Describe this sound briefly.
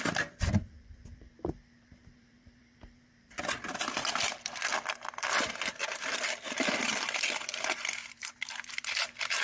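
Aluminium foil crinkling and crackling as fingers peel it away from a melted PVC figure, in irregular stretches of dense crackle broken by short pauses.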